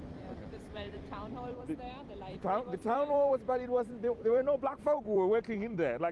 We are walking down Coldhabour Lane and across Brixton Market with the writer George Shire. He takes photographs. I fixed a bin-aural mic on his shirt… capturing his descriptions, memories and thoughts… an audio-walk through Brixton and its histories, the up-rise of black culture in the UK…
the recording is part of the NO-GO-Zones audio radio project and its collection: